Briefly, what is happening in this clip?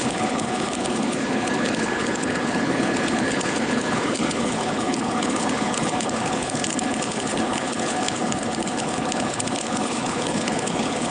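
Small electric blower motor running steadily with a thin whine, blowing air into a forge fire that crackles and pops with many fine rapid clicks.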